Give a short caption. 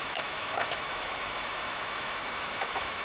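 Light clicks and knocks of a CD being set onto the spindle of an open Sony CD player with a KSS-151A optical pickup.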